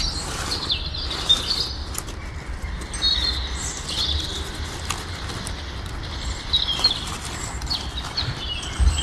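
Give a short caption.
Garden birds chirping and singing in many short, varied phrases.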